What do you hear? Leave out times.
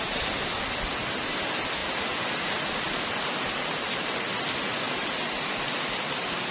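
Heavy rain pouring steadily onto brick paving and parked cars, a constant even hiss.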